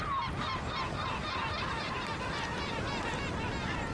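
A colony of gulls calling: many short, overlapping cries in a continuous chatter.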